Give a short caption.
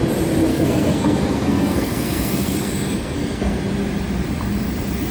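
ET2M electric commuter train arriving at a platform and slowing to a stop, its wheels running on the rails.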